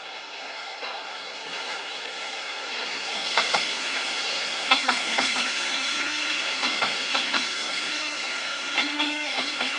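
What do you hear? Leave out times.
Electric Regional-Express train of double-deck coaches running past: its wheels click over rail joints in quick groups.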